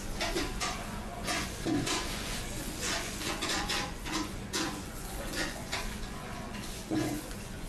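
A man's voice coming through a poor video-call connection, broken up into choppy, clicking fragments with no clear words.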